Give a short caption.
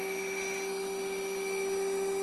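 Electric wet tile saw starting up.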